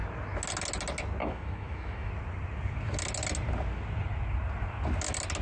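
A 1/4-inch ratchet clicking in three short bursts of rapid clicks as it gently snugs down a 7 mm bolt.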